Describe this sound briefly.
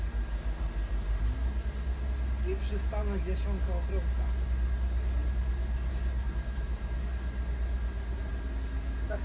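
Autosan Sancity M12LF city bus driving, its engine and running gear heard from the driver's cab as a steady low rumble, with the engine note rising and falling gently as the bus speeds up and slows. Tyre noise from the wet road runs under it.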